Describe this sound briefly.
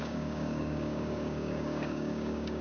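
Small outboard motor pushing a 19-foot sailboat, running at a steady speed with an even drone that holds one pitch.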